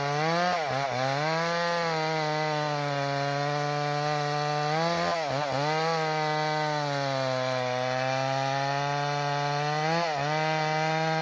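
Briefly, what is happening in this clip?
Two-stroke chainsaw running at full throttle, cutting into a tree trunk.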